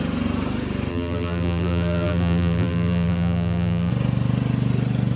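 A motor running steadily with a low, even drone.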